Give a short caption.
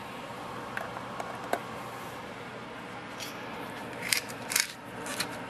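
Pepper being dispensed into a pot of pork.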